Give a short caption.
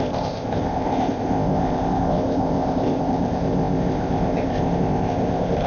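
Compact tractor engine running steadily at working speed while mowing, with the mower running, heard from the driver's seat as an even, unbroken hum.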